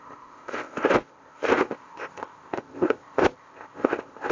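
Aftermarket centre armrest lid being slid back and forth on its adjustment, giving a series of short, sharp clicks and clunks, several a second apart.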